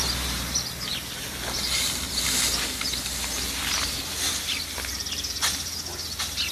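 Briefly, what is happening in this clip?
Birds chirping in short, repeated calls over the rustle of freshly cut grass being forked up and dropped onto a wheelbarrow.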